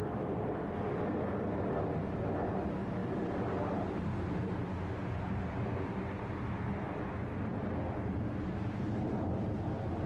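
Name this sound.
airplane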